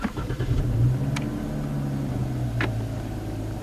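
Dodge Challenger SXT's 3.6-litre V6 started by push button, heard from inside the cabin: a brief crank, the revs flaring up about a second in, then settling to a steady idle. Two faint clicks are heard during it.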